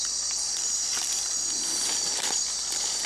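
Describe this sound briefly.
Night insect chorus.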